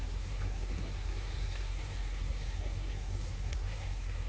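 Steady low rumble of a diesel locomotive engine, with the hiss of heavy rain and a few scattered raindrop taps.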